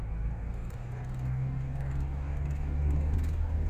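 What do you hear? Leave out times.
A car travelling along an elevated expressway: steady road and engine noise.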